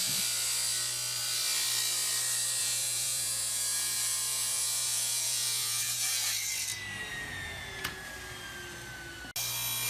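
Grizzly table saw running and ripping a thin strip of wenge, with a steady motor hum and a high whine. About six and a half seconds in, the whine starts falling slowly in pitch as the blade winds down.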